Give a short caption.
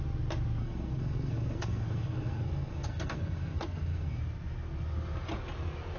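Scattered sharp metallic clicks and taps of a wrench turning the mounting bolt of a seatbelt retractor on a minivan's steel body panel.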